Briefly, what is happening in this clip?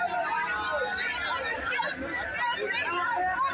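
A crowd of students, many voices talking and calling out at once in an unbroken babble.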